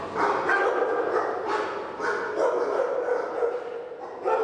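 Many Labradors in kennel cages barking at once, bark over bark, several a second, very loud.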